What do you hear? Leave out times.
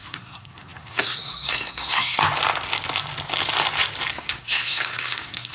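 Plastic packet of dry spaghetti crinkling and rustling as it is handled.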